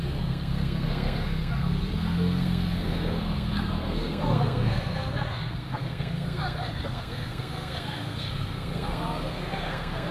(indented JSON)
{
  "title": "本福村, Hsiao Liouciou Island - in front of the temple",
  "date": "2014-11-01 20:14:00",
  "description": "In the square in front of the temple, Fried chicken shop",
  "latitude": "22.35",
  "longitude": "120.38",
  "altitude": "12",
  "timezone": "Asia/Taipei"
}